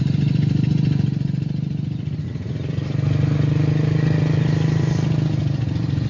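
An engine running with a steady low drone, dipping about two and a half seconds in and growing louder from about three and a half to five and a half seconds in.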